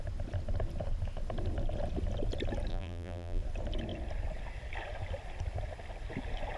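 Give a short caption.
Muffled underwater water noise, picked up by a camera filming below the surface: a steady low wash with gurgling and sloshing that swells and fades.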